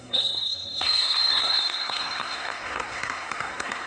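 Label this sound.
applause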